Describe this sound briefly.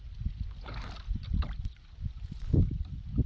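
Small boat being paddled along a slow river: irregular paddle strokes and splashes with knocks against the hull, over a low rumble of wind on the microphone.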